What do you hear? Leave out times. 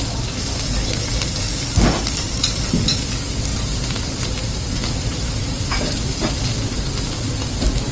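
Kobe beef frying: a steady sizzle full of small crackles and occasional louder pops.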